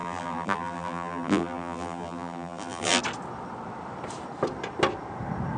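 Scattered knocks, scuffs and scrapes of boots and hands on the steel track and platform of an International TD6 crawler as a man climbs up onto the seat. The loudest is a scraping scuff about three seconds in, with a few sharp knocks near the end.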